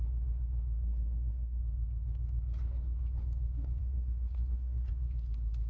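Engine of a six-wheel-drive off-road truck running steadily at low speed, a deep even drone, with scattered sharp cracks and ticks from brush and twigs breaking against the truck and its tyres.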